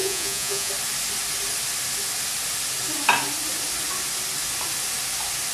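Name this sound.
frying food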